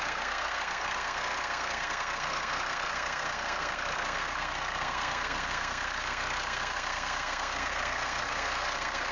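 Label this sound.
diesel engine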